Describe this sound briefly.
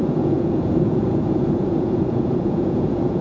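Steady cabin noise inside a Boeing 737-800 in flight: a constant low hum of its engines and the airflow past the fuselage, unchanging throughout.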